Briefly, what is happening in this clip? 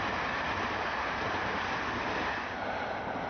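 Electric passenger train running past on the rails.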